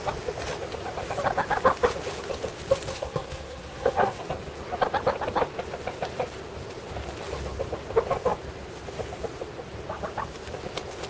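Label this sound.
goose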